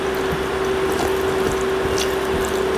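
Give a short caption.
Fingers squishing and mixing rice with curry on a banana leaf, with scattered small wet clicks, over a steady background hum.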